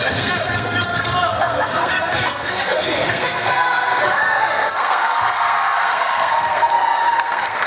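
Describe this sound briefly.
Basketball game sounds on a hardwood gym court: the ball bouncing on the floor amid indistinct voices, all echoing in the large hall.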